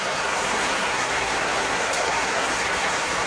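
Steady running noise heard aboard a Hong Kong double-decker tram moving slowly along a city street, blended with road traffic.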